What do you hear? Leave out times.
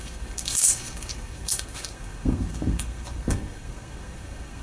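Small plastic slime containers being handled.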